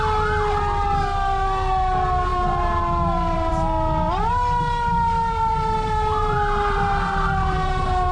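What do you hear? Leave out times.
Emergency vehicle siren sounding throughout.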